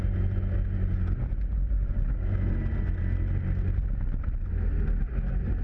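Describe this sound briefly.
Caterham Roadsport race car's Ford Sigma 1.6 four-cylinder engine heard from the cockpit at racing speed. The engine note climbs through the revs and drops several times as the driver shifts gear and lifts for corners. Heavy wind rumble on the open-cockpit microphone runs underneath.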